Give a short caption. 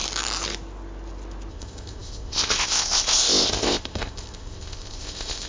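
Plastic shrink-wrap being torn and peeled off a book.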